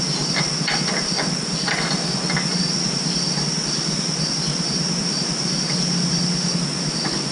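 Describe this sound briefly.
Crickets chirping steadily in a high, pulsing trill, with scattered light clicks and taps of metal tools and parts being handled.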